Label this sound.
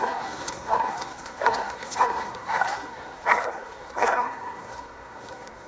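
dog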